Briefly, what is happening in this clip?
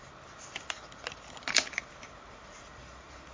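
Rugged plastic-and-silicone phone case being handled and pressed onto an iPhone 4: scattered plastic clicks and snaps with rubbing between them.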